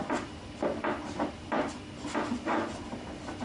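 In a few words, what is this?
antler on wood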